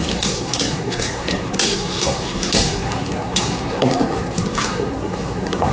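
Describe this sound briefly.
Irregular sharp clicks and light clattering knocks, about a dozen, over a steady low hum.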